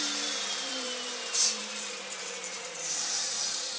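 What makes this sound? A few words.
table saw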